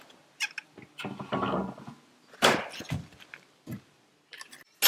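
A series of sharp knocks and taps at irregular intervals, the strongest about two and a half seconds in and near the end.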